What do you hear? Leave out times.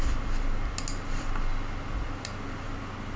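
About a dozen light, scattered clicks from a computer mouse and keyboard, spaced irregularly over a faint background hum.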